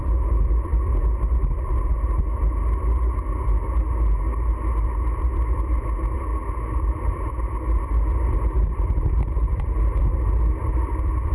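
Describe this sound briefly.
Heavy wind rushing over an action camera's microphone while riding along a highway at speed, with a steady drone underneath.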